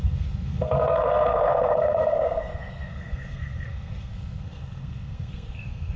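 Woodpecker drumming: a loud, fast roll of taps on wood starting about half a second in and lasting nearly two seconds. It trails off in fainter taps, over a steady low rumble.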